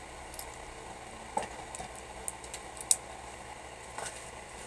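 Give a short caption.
Plastic LEGO bricks clicking and rattling as they are handled and pressed together: a dozen or so scattered sharp clicks over a steady low hum.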